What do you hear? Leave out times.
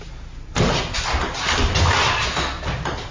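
Table tennis rally.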